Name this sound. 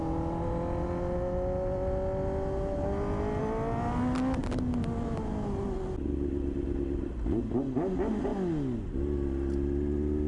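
motorcycle engine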